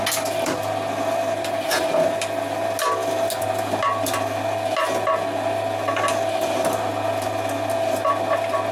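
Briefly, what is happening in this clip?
Twin-shaft shredder running with a steady hum while its cutters crunch plastic toothbrushes, with many sharp cracks and snaps of breaking plastic.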